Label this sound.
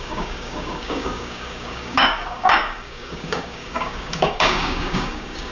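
stand mixer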